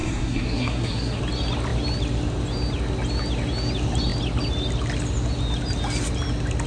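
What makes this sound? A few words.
bird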